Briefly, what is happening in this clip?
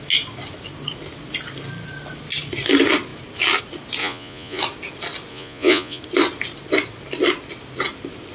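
Person chewing mouthfuls of sweet corn kernels.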